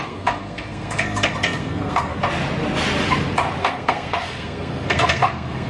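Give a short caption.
Hand hammer tapping on the steel motorcycle frame and engine mount.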